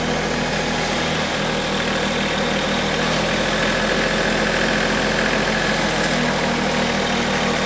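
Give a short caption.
Compact tractor engine running steadily.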